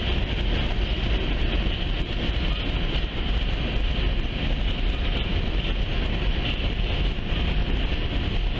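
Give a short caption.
Loaded coal hopper cars of a freight train rolling steadily past, with the continuous rumble and clatter of steel wheels on the rails.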